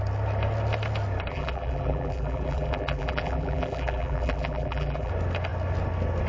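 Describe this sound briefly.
Side-by-side UTV engine running steadily while driving a rough dirt trail, with clatter and rattles from the ride over the ground.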